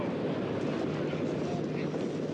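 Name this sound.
crowd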